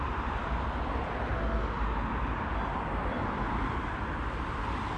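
Road traffic: cars passing close by on a multi-lane road, a steady rush of tyre and engine noise.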